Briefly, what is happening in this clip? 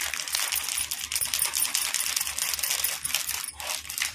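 Steel spoon clinking and scraping on a steel plate as spice powder is spooned out.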